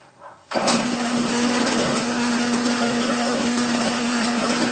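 Mill-drill motor switched on less than a second in, then running steadily with a constant hum while the bit is fed into steel tubing to drill a hole.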